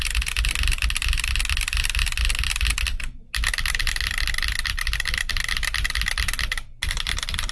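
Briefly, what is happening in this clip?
Typing on an Akko ACR Pro 68 mechanical keyboard with stock Akko Crystal switches and ASA-profile PBT keycaps.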